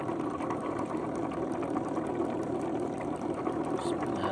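A small engine running steadily: an even, low drone that holds the same pitch and level throughout.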